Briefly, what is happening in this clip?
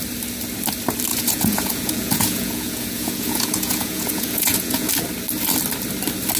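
Scissors snipping and the plastic wrapping of a cardboard balikbayan box crinkling and tearing as it is cut and pulled open: scattered sharp snaps and crackles over a steady low hum.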